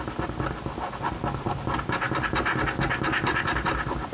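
A coin scratching the coating off a scratch-off lottery ticket in quick back-and-forth strokes. It is light at first and gets louder and denser about halfway through.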